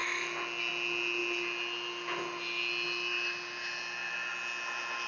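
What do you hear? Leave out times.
Dremel rotary tool spinning a length of 2.85 mm 3D printer filament in its chuck, a steady whine, as the filament is pressed against a 3D-printed plastic part to friction-weld a tack.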